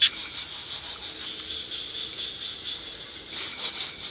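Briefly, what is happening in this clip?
Forest insects and frogs calling in a steady, rapidly pulsing high chorus, with shorter calls coming and going.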